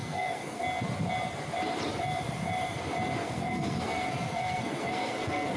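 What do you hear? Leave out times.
Level crossing bell ringing in a quick, even repeating ding as a train approaches, over the low rumble of the oncoming E261 series Saphir Odoriko limited express.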